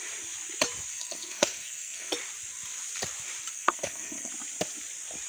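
Footsteps on dry tilled soil, sharp slaps roughly once a second, over a steady high buzz of insects.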